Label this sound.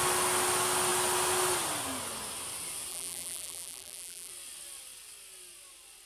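vacuum cleaner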